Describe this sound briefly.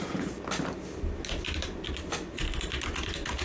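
Fast typing on a Roccat Vulcan 122 AIMO low-profile mechanical keyboard with Roccat's own Titan tactile switches: a rapid, steady clatter of key clicks.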